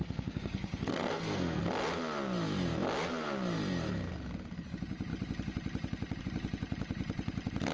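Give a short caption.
Ducati Multistrada 1200's V-twin idling through a Termignoni slip-on exhaust with a LeoVince link pipe.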